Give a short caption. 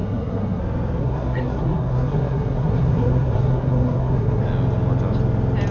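City bus engine droning steadily, heard from inside the passenger cabin.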